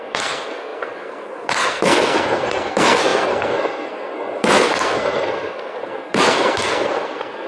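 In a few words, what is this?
fireworks cake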